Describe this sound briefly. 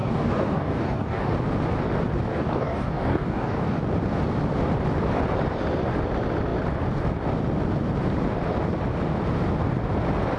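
Steady rush of wind over a vehicle-mounted GoPro's microphone, mixed with road and tyre noise at driving speed, loud and even throughout.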